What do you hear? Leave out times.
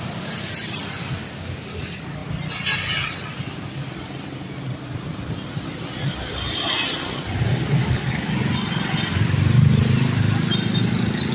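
Street traffic: motorcycle and car engines passing.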